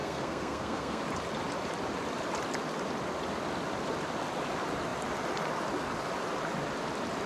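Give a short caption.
River rapids rushing steadily over rocks, a continuous even roar of fast water.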